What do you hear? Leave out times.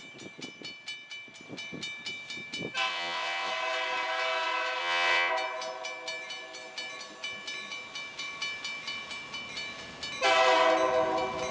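Lead locomotive of a freight train, an EMD SD40-2F, sounding its multi-note air horn in four long blasts, each running straight into the next, with faint rhythmic wheel clicking on the rails before the horn starts.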